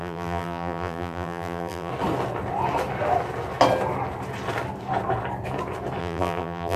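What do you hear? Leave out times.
Long wooden chopsticks stirring and tossing bean sprouts in a shallow electric pan of heating broth, over a steady hiss. A few sharp clicks of the chopsticks against the pan stand out.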